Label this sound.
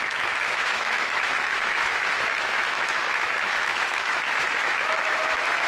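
applause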